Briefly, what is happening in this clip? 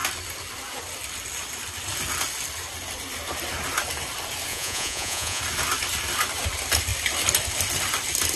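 Several battery-powered Plarail toy trains running at once on plastic track: a steady rattling clatter of small motors and plastic wheels over track joints, with many small clicks and knocks as cars bump, derail and topple.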